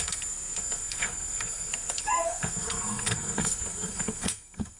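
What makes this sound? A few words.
cable handling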